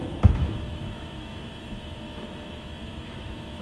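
Steady electrical mains hum with faint high steady tones, and a single soft thump about half a second in.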